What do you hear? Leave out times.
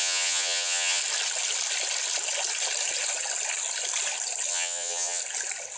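Small waterfall cascading over mossy rocks into a stream: a steady rush of splashing water.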